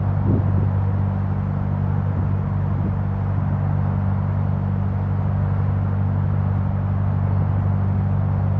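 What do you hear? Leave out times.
Narrowboat's diesel engine running steadily at low revs, an even drone.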